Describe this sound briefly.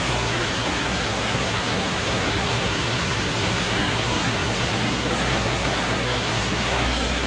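River water pouring over a weir in full flood: a steady, dense rush and roar with a low rumble underneath.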